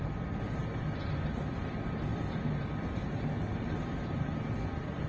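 Steady low hum of a bulk carrier's engine and machinery under way, mixed with a continuous rush of wind and sea noise.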